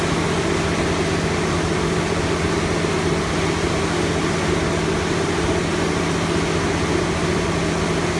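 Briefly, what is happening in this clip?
Cummins NT855 inline-six diesel engine of a 275 kW generator set running steadily at governed speed, its alternator putting out 60 Hz at about 208 volts. It is a loud, even drone with no change in pitch, heard from inside the sound enclosure.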